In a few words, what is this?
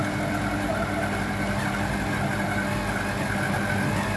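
food processor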